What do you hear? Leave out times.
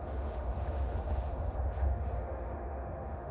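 Chunks of broken stone and concrete being dropped into a steel wheelbarrow, clunking against the tray and each other in scattered clusters.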